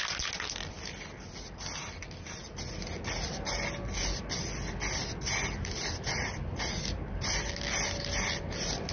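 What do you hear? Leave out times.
Aerosol spray paint cans hissing in many short bursts and two longer sprays, with a few sharp knocks between them.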